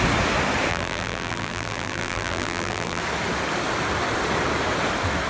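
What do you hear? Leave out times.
Small waves washing onto a sandy beach.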